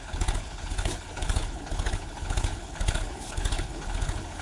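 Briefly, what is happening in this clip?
Sonalika tractor's diesel engine revving hard while stuck in sand.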